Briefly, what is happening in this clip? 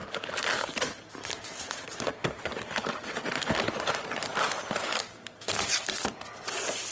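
Foil-wrapped Topps Allen & Ginter's trading card packs crinkling and rustling as they are pulled out of the cardboard hobby box and stacked, in uneven bursts of crackling.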